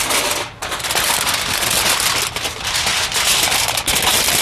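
Aluminum foil crinkling as hands fold and crimp it shut into a baking pouch.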